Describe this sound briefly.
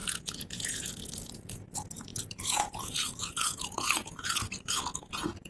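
Close-miked biting and chewing of crispy breaded fried chicken, the crust crackling in quick crunches.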